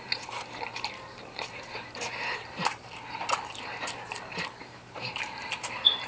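Close-up chewing of a bite of quesadilla, with irregular lip-smacking and mouth clicks.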